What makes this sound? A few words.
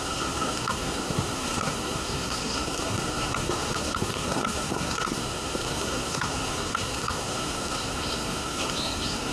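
ambience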